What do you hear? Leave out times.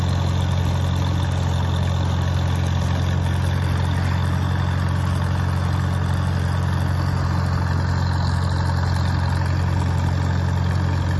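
1950 Farmall M tractor's four-cylinder engine running at a steady speed as the tractor drives along, heard close up from the driver's seat behind the exhaust stack.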